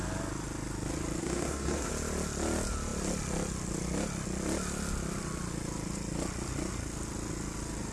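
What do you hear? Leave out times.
Trial motorcycle engine running at low speed, its pitch rising and falling as the throttle is opened and eased off over and over.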